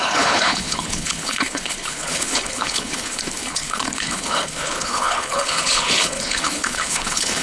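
Close-up eating sounds of a person chewing and slurping baked oysters off the shell, with irregular wet smacks and small clicks.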